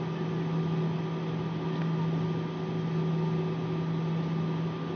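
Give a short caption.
Cabin noise of an Airbus A319 in flight, heard from a window seat: a loud, steady drone of the jet engines and rushing air, with a strong low hum and fainter steady higher tones.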